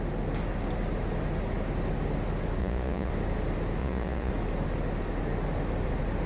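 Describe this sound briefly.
Bombardier Talent diesel multiple unit standing at the platform with its diesel engines idling: a steady low rumble.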